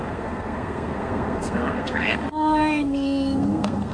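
Steady low rumble inside a car's cabin. After a sudden cut, a single long drawn-out voice note is held for about a second and a half, falling slightly in pitch.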